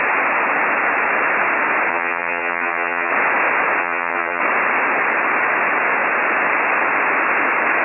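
Steady hiss from an Icom IC-9700 transceiver tuned to the RS-44 satellite's downlink in upper sideband, with no station coming through: just band noise.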